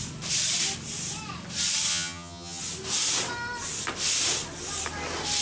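Long-handled broom sweeping drying unhulled rice grain across stone floor tiles: five swishing strokes, about one every second and a quarter.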